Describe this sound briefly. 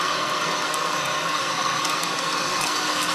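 Electric hot-air charcoal lighter blowing into a bed of lump charcoal to light it.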